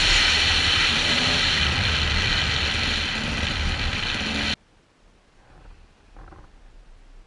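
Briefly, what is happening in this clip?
Husqvarna TE 300 two-stroke dirt bike engine under way, its pitch climbing and falling again and again as the rider accelerates and shifts, under heavy wind noise on the helmet-mounted camera.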